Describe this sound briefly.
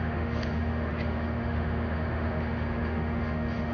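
Steady mechanical hum, as of a running motor or fan.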